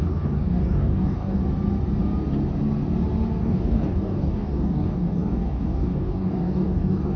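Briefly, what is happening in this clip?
Cabin sound of a 2005 Mercedes-Benz OH1728 bus under way: a steady engine and road rumble.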